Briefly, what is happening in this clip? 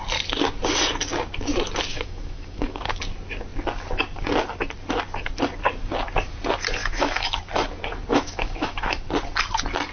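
Close-miked biting and chewing of crispy fried chicken coated in chili and cheese sauce: a dense, continuous run of crunches.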